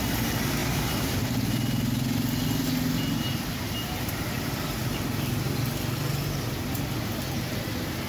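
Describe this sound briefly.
Street traffic.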